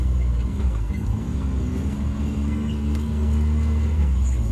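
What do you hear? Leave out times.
Engine of a Can-Am Maverick X3 XRS Turbo RR side-by-side, a turbocharged three-cylinder, running steadily under way.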